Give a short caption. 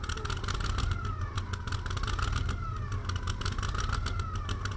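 Super Mod two-wheel-drive pulling truck engine idling with a steady low rumble and a fast, rattling crackle.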